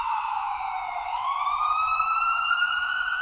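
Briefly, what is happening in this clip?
Emergency-vehicle siren wailing in slow cycles.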